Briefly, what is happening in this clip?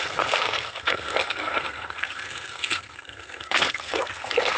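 Water gushing and splashing through a cut in the earthen bank of an irrigation channel, with repeated sharp strikes of a hoe chopping into the wet mud.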